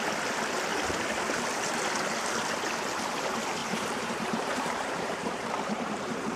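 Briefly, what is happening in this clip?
Steady rush of running water, as from a nearby stream.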